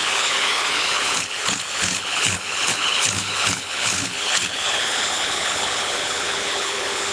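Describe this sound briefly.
A small appliance motor, vacuum- or blower-like, runs steadily with a loud rushing hiss and a fixed high whine.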